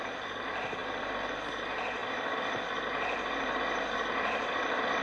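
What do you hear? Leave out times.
A sustained noisy drone from a live experimental sound improvisation: a dense wash of noise with many steady high tones and faint soft pulses, slowly getting louder.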